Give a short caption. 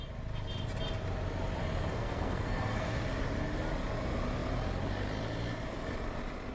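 KTM Adventure motorcycle's single-cylinder engine pulling away from a crawl and accelerating hard, its note climbing again and again as it runs up through the gears, with wind rush on the rider's microphone.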